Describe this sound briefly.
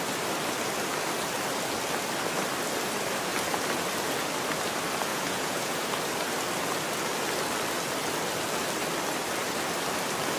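Steady rain ambience, an even hiss of falling rain with no breaks.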